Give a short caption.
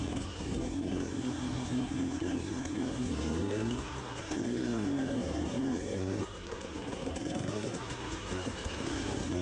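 A KTM 300 TPI two-stroke enduro dirt bike engine running under way on a muddy trail.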